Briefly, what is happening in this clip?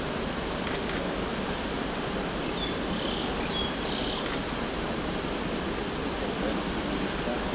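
Steady, even hiss of outdoor background noise.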